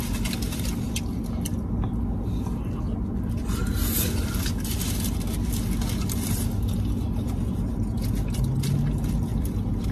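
Close-up chewing and mouth sounds of people eating a burrito and a quesadilla: many small wet clicks and smacks, with some crinkling of a paper wrapper, over a steady low hum.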